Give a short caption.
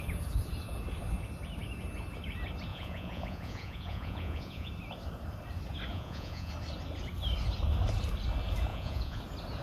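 Riverside ambience: birds chirping now and then.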